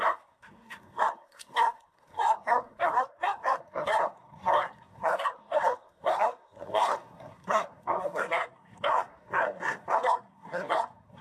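Dog barking in excited play during a tug-of-war, a long run of short sharp barks about two to three a second, with a brief lull near the start.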